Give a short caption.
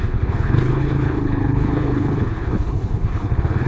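Vento Thunderstar 250 motorcycle engine running at a steady pitch while riding.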